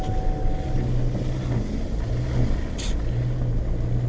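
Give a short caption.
Pickup truck driving slowly along a rutted dirt road, heard from inside the cab: a steady engine hum and the rumble of tyres on the rough track, with a few knocks as it goes over bumps.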